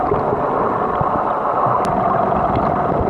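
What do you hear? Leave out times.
Boat and water noise with a low steady rumble.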